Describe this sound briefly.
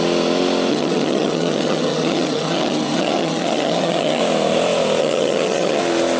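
Modified diesel pickup trucks at full throttle pulling a weight-transfer sled, the engine note wavering up and down as the truck fights for traction.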